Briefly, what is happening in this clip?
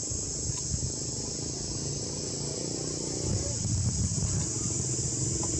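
Steady high-pitched insect chorus over a low rumble.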